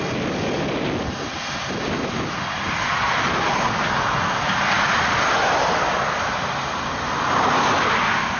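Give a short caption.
Claas Lexion 7500 combine harvester running under load while cutting barley: a steady engine drone mixed with the rushing noise of the header and threshing gear.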